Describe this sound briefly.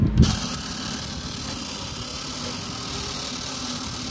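Metal clinks and knocks as the die hub nut on an automatic agarbatti (incense stick) making machine is tightened by hand, over a steady low hum.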